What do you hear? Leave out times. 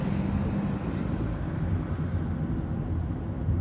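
City bus in motion, heard from inside.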